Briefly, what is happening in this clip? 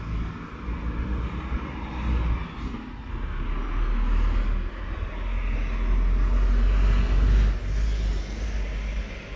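Street traffic with a low rumble.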